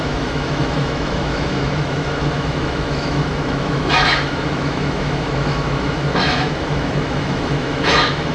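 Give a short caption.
A steady low mechanical hum.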